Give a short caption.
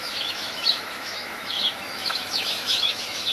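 House sparrows bathing in a shallow dish of water: quick splashing and wing-fluttering in bursts of rapid flicks that come and go.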